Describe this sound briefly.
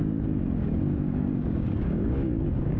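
Husqvarna FC350 motocross bike's four-stroke single-cylinder engine racing.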